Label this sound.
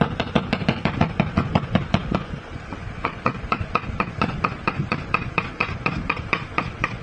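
mallet and gouge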